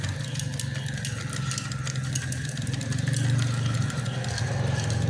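Spinning reel being cranked to wind braided PE line onto its spool: a steady mechanical whir with fine, rapid ticking.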